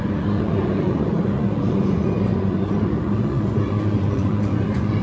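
Ride car running steadily along its elevated track: a constant motor hum over a low rumble.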